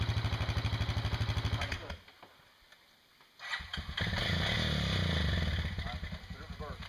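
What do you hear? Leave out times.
Small Honda ATV engine running.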